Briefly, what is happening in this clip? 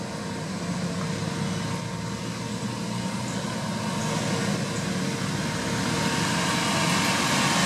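Suzuki Samurai 4x4's engine running at low revs as it crawls along a dirt track.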